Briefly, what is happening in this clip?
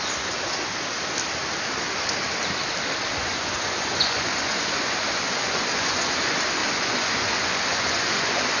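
Heavy rain, a steady hiss of a downpour on the ground, in separate recordings cut together. The loud first stretch.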